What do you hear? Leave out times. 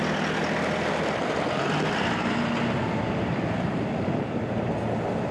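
The four-cylinder turbo diesel engine of a 2019 John Deere 5090E tractor running as the tractor drives about.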